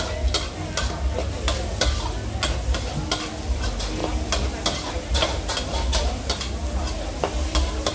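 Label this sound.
wok stir-fry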